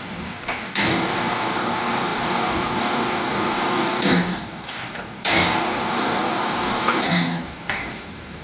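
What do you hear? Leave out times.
La Marzocco GB5 espresso machine.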